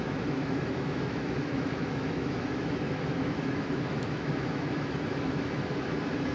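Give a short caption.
Steady cabin noise inside a Boeing 747-8 airliner on approach: the drone of its engines and the rush of air past the fuselage, with a few steady hum tones over the noise.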